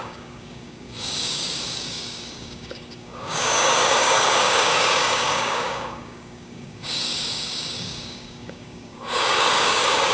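A woman breathing slowly and deeply, each breath an audible airy rush lasting about two to three seconds. Louder breaths alternate with softer ones, one every couple of seconds.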